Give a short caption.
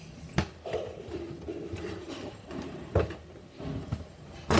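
Die-cut cardboard board-game pieces being pressed and snapped out of a punchboard by hand. Many irregular sharp snaps and thunks, a couple of dozen, with short quiet gaps between them.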